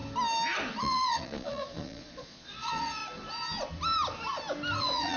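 Several seven-week-old Cockapoo puppies whining and yelping in short, high-pitched squeaks that rise and fall in pitch, with a short lull about one and a half seconds in, then several calling over each other.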